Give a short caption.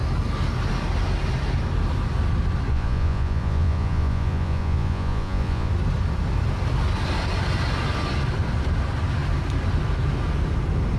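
Diesel truck engine running steadily, heard from inside the cab while driving slowly.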